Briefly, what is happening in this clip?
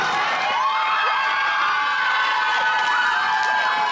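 Audience applauding and cheering.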